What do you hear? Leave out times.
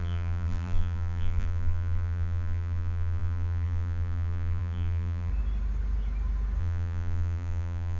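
Idling engine of a 2006 MINI Cooper S.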